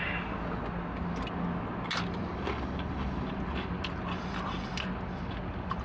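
Eating sounds: a plastic fork clicking and scraping in a takeout bowl, and chewing, over a steady low hum in a car's cabin. A sharper click comes about two seconds in.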